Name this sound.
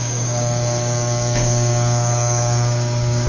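hum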